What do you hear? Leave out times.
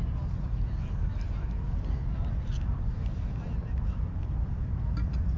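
Steady low rumble of wind on a chest-mounted action camera's microphone.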